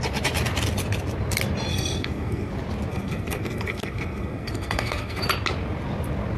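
Metal spatula scraping dried fungal mycelium off a plastic petri dish: a run of short scratches and clicks in the first two seconds, and a few more around five seconds in.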